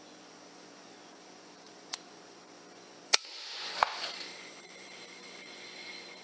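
An FX M3 .22 PCP air rifle fires with one sharp crack about three seconds in, followed about two-thirds of a second later by a second sharp strike, the pellet hitting the can of water. A faint click comes a little over a second before the shot, and a steady electrical hum runs underneath.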